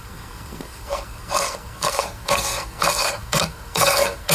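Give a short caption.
Meat grinder running steadily with a constant hum while it grinds wafer cookies and pushes out strands.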